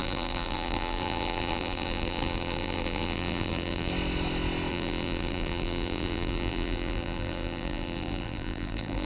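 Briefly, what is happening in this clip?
Yamaha XT250's single-cylinder four-stroke engine running under way on a dirt road.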